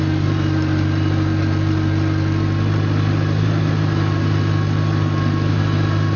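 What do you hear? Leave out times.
1953 Farmall Cub's four-cylinder flathead engine running at a steady speed as the tractor drives, heard close up from on board the tractor.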